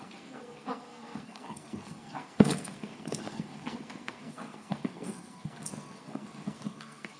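A big dog moving about: many small scattered clicks and taps, with one louder knock about two and a half seconds in.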